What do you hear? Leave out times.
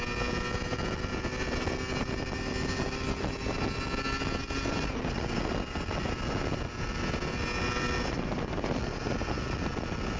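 Sport motorcycle engine running steadily while under way, over a loud rush of wind on the rider's camera microphone.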